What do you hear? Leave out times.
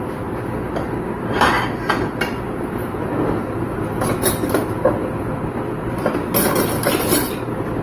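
Kitchen utensils scraping and clinking against a frying pan and a small ceramic bowl as chutney is scooped out: scattered clinks.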